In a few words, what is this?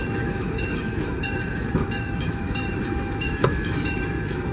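train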